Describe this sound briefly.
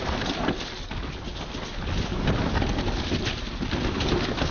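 Electric mountain bike descending a wet, muddy woodland trail: tyres churning and splashing through mud and water and the bike rattling with many short clicks over roots and bumps, with wind buffeting the camera microphone.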